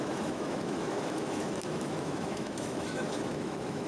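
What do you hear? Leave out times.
Steady cabin noise heard from inside a Boeing 737-800 on approach with its flaps extended: the rush of air past the fuselage and wing together with the hum of its CFM56 engines.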